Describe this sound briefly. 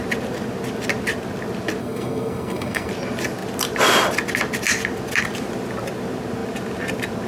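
Light, irregular scraping and ticking of a pencil end rubbing old thermal paste off a bare graphics chip on a motherboard.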